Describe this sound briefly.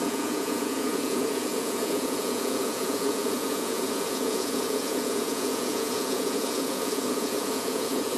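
Reddy Heater 55 kerosene forced-air heater running with a steady, even hum while its air-pump pressure is turned down from about 4 toward 3.4 on the gauge.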